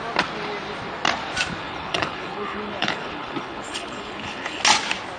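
Honour guard soldiers' boots stamping on stone paving as they goose-step in formation: sharp single stamps a little under a second apart, some doubled. The loudest stamp comes near the end, as the guard halts at the post.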